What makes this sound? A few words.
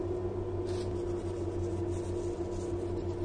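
food sprinkling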